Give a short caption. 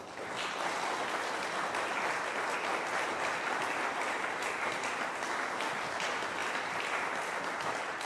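A brief hush.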